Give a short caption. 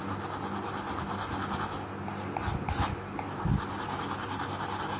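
Graphite pencil shading on textured drawing paper: rapid, even back-and-forth scratching strokes in two long runs. A few soft low thumps come in between.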